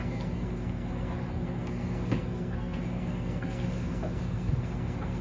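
Aquarium filter equipment running with a steady low electrical hum, with a few faint ticks.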